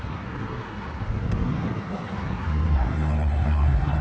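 Outdoor ambience on a football pitch during play: a steady low rumble that grows louder in the second half, with a few faint shouted calls from players near the end.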